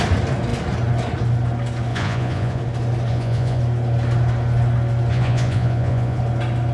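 Electric garage door opener starting abruptly and running with a steady low hum while the sectional garage door rolls down its tracks, rattling and clicking as it closes.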